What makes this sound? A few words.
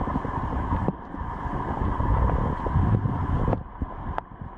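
water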